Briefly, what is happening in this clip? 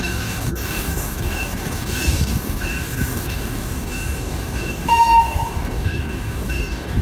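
Slow-moving freight train on the track.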